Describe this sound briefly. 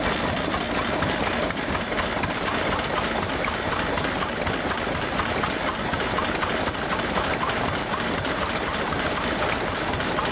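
Several small vintage stationary engines running at once, a steady mix of overlapping engine beats and mechanical clatter.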